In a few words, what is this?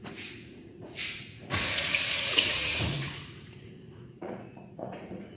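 faucet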